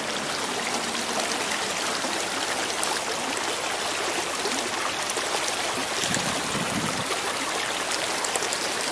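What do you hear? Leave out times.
Steady rushing of flowing water, like a mountain stream, an even hiss throughout.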